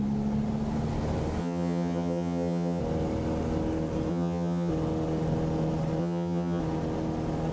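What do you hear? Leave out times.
Cessna 172 Skyhawk's piston engine and propeller running steadily, heard from inside the cabin as a loud, even drone.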